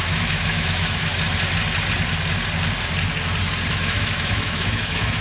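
Rebuilt 1989 Ford Mustang 5.0 pushrod V8 with a Comp Cams XE270HR camshaft, idling steadily shortly after its first start. The idle is a little bumpy, which is normal for this cam.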